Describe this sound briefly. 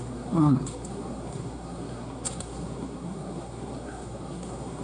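A person eating stir-fry noodles with chopsticks: slurping and chewing, with a few light clicks.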